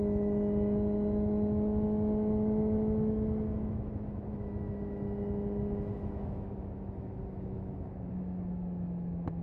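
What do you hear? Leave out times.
Kawasaki Versys 1000's 1043 cc inline-four running through an Akrapovic carbon exhaust with the dB killer and catalytic converter removed, heard from the rider's seat on the move.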